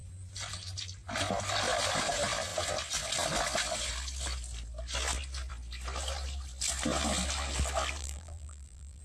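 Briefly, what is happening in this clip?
A hooked catfish thrashing at the surface of a shallow canal.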